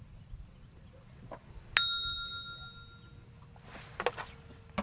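A small bell on a fishing rod tip rings once with a sharp ding about two seconds in, ringing on for over a second: the sign of a fish taking the bait. Near the end, a few short clicks and knocks as the rod is taken in hand.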